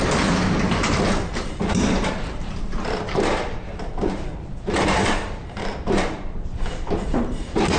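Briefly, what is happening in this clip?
Irregular mechanical clunks and knocks from a 1965 Harley-Davidson pan/shovel chopper as it is tried for a start without running.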